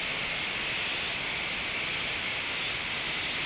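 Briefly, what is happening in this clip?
Blade 180QX mini quadcopter's motors and propellers running in flight, picked up by a camera on the quadcopter itself: a loud, steady hissing whine that doesn't change.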